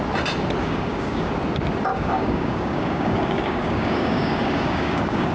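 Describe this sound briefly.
Steady rumbling noise of jet airliners taxiing, mixed with wind buffeting the microphone.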